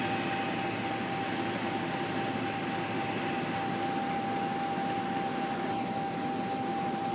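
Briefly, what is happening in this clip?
Class 50 diesel locomotive's English Electric 16-cylinder engine idling at standstill with a steady whine.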